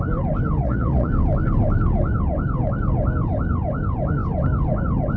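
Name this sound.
police siren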